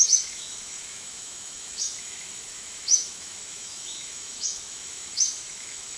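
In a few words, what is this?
bird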